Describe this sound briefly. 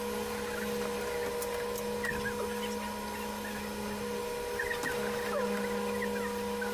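A steady hum with chicken-like calls over it.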